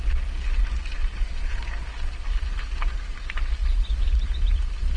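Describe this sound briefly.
Wind rumbling on an action camera's microphone while riding a mountain bike, with the hiss of tyres rolling over a gravel trail.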